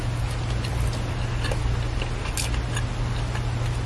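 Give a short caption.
Steady low hum of a car interior, with faint scattered clicks from eating and handling food.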